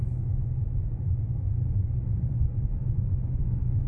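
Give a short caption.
Steady low rumble of a car driving on an open road, heard from inside the cabin: engine and tyre noise at an even speed.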